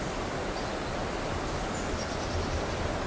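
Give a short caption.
Steady outdoor ambience: an even, faint hiss of open-air background noise.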